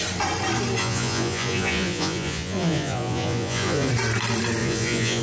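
Rice grains poured and swept over several metal mandala offering plates at once: a continuous rattling and scraping of grain on metal, with small clinks. A low, steady group chant runs underneath.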